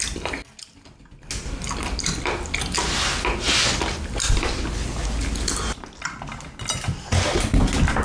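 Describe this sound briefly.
Eating sounds: chewing and biting food while cutlery and dishes clink in short, irregular clicks.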